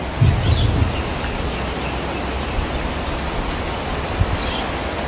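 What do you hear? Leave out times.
Outdoor ambience: a steady hiss of breeze through leaves, with a few low rumbles of wind on the microphone.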